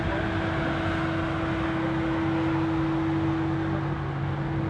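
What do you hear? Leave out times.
BMW M4's twin-turbo straight-six idling with a steady drone after a donut session.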